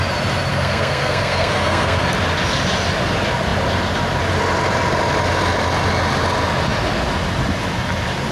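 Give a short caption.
BNSF intermodal spine cars loaded with truck trailers rolling past, steel wheels on the rails making a steady rumble.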